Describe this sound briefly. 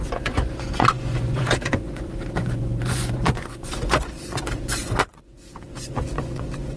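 Plastic upper dash trim strip being pressed back into place.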